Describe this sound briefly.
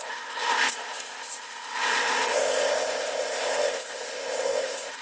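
Paulimot PM2500 metal lathe running with a steady hum while a homemade chamfering tool cuts a steel bolt shaft in several scraping passes, with short pauses between cuts.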